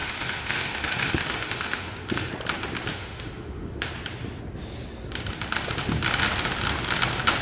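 Distant fireworks crackling and popping, with a quieter lull in the middle before the crackling picks up again.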